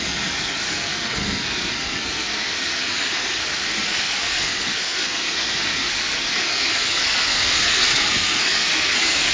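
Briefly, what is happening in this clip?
Steady rain in a thunderstorm, with wind.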